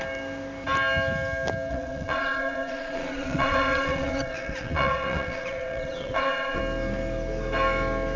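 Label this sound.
church bell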